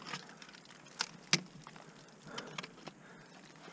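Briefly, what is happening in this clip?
Ice tools and crampons striking waterfall ice during a lead climb.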